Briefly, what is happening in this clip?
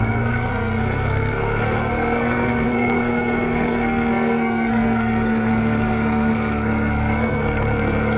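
Ducati Multistrada motorcycle engine heard from on board while riding.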